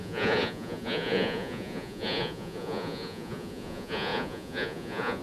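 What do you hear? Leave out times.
A person breathing hard in irregular breathy gasps and wheezes, some short and some drawn out, over a low steady hum.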